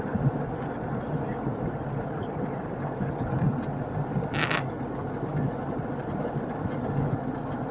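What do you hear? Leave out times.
Steady airliner cabin drone of engines and rushing air, heard in flight from a window seat.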